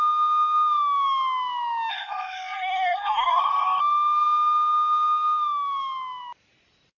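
Emergency vehicle siren wailing: a single tone that holds, falls slowly, swoops back up about halfway through, then cuts off suddenly about six and a half seconds in.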